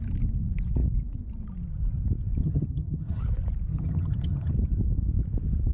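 Wind buffeting the microphone in a steady low rumble, with water sloshing and splashing in short bursts as a gloved hand works in shallow choppy water.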